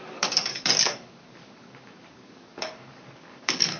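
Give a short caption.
Plastic K'nex balls clattering through the plastic track and wheel elements of a running K'nex ball machine: several bursts of rapid clicks and rattles with quieter gaps between.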